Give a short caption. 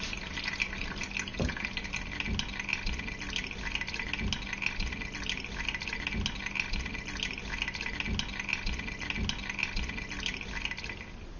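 Whey trickling and dripping from a hanging cheesecloth bag of fresh curds into a metal pot.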